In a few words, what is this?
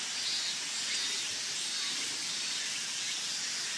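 outdoor ambience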